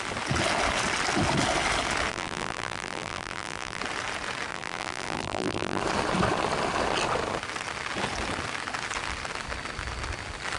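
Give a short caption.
A hooked black carp thrashing at the water's surface on a long fishing pole, splashing in two louder spells, over a steady hiss.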